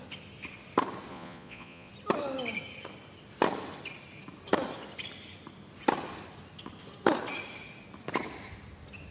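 Tennis rally on a hard court: a racket strikes the ball eight times, alternating between the two players, about once every second and a quarter, with fainter ball bounces between the hits.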